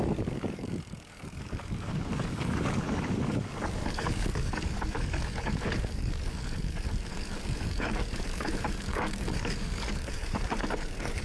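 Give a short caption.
Mountain bike ridden fast downhill on a rough dirt and gravel trail: steady rushing wind on the camera microphone with tyre noise and frequent knocks and rattles from the bike over bumps.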